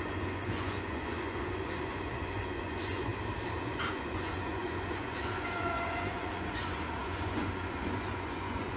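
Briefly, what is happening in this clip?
M62 "Taiga drum" diesel locomotive's two-stroke V12 engine running steadily under load as it hauls a heavy freight train away, with the clickety-clack of the wagons' wheels over rail joints.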